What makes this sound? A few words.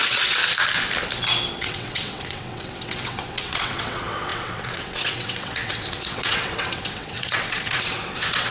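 plastic wrapper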